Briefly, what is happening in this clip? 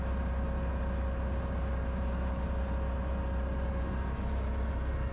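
Universal U650 tractor's four-cylinder diesel engine running steadily under load while pulling a seed planter, heard from inside the cab.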